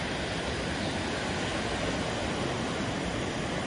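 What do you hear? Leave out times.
Ocean surf on a sandy beach.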